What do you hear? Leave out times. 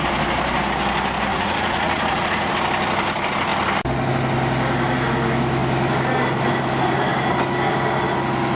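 2004 Kenworth roll-off truck's diesel engine running, its speed stepping up and down.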